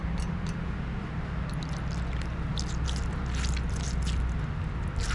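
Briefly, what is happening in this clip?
Person chewing a mouthful of fried leafy greens (saga bhaja) close to the microphone.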